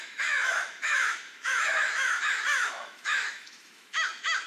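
Birds calling outdoors: a string of loud, harsh, caw-like calls, then a quicker run of short, clear notes about four seconds in.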